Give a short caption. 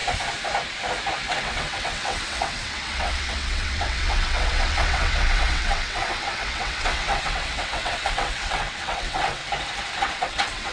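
Steady rain pouring down in a thunderstorm, with wind, heard through an open window, scattered with small ticks.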